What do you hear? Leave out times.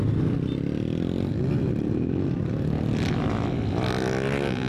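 Several small street motorcycles revving, engine pitch rising and falling again and again as they ride past, the revving of riders pulling wheelies.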